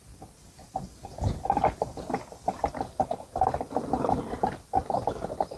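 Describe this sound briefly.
Gasoline pouring from a plastic gas can's spout into a lawn mower's fuel tank, gurgling and glugging in short irregular bursts.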